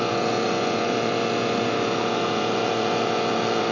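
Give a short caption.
YFJJFY CZK-3668 cordless portable tire inflator running with a steady, even hum as its small electric compressor pumps up a motorcycle tire.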